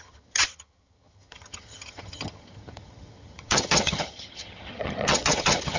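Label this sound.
rifle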